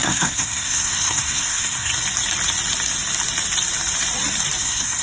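Diced salted turnip sizzling in hot oil in a frying pan, a steady hiss. In the first half second the metal mesh strainer rattles as it is shaken empty over the pan.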